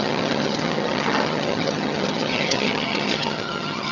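Steady road, tyre and wind noise inside a car moving at highway speed, as picked up by a dashcam.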